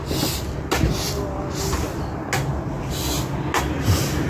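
Machete chopping green jelly coconuts: three sharp strikes about a second and a half apart.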